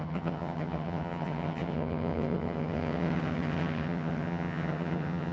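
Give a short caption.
Lyd1 narrow-gauge diesel locomotive running with its train.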